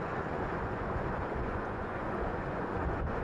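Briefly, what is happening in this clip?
Strong wind rushing over the microphone, mixed with river water washing against rocks.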